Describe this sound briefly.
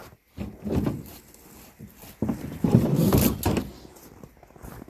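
Footsteps in snow.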